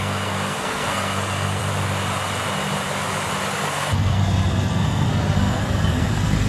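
Tu-95MS bomber's four Kuznetsov NK-12 turboprop engines with contra-rotating propellers running as the aircraft taxis: a loud, steady propeller drone with a deep hum. It grows louder a little before four seconds in.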